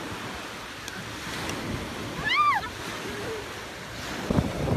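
Small waves washing up on a sandy beach, with one short rising-and-falling cry from a person about two and a half seconds in. Near the end, wind buffets the microphone.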